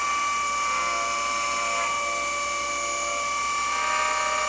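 CNC mill spindle humming steadily as a ball-end mill makes a pass through the fixture block, heard as a steady whine of several high tones over a low hum.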